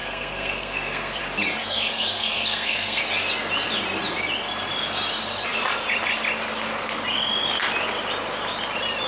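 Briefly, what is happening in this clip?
Many small birds chirping and singing at once, a faint, busy chorus of short calls.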